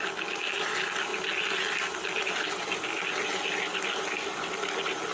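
Electric stand mixer running steadily on its lowest stir speed, the beater churning creamed butter and sugar in a steel bowl, with a motor hum and small scattered clicks.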